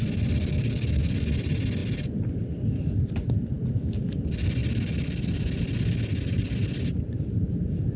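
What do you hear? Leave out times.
Work on a car's front bumper.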